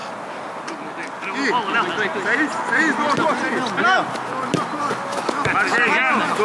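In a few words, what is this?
football kick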